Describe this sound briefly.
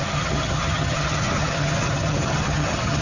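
Oxy-fuel cutting torch hissing steadily as it cuts through steel plate.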